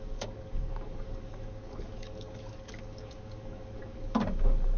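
Water trickling and splashing over a steady hum, with small drips and a louder splash about four seconds in.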